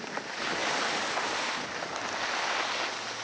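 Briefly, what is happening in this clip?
Skis sliding and scraping over groomed snow, the noise swelling and easing, mixed with wind rushing over the microphone.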